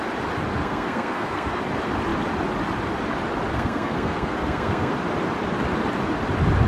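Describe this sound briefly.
Fast river rushing over rocks, a loud, steady rush of whitewater with wind buffeting the microphone in low gusts.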